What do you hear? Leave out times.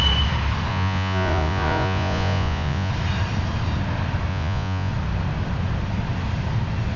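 Freight train rolling past: a steady heavy rumble of wheels on the rails.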